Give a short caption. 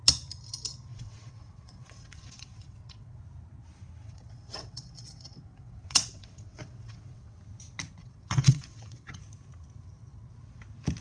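Jars and paper being handled on a workbench: a few sharp knocks and clicks, about four louder ones spread apart, with light rustling between them, over a low steady hum.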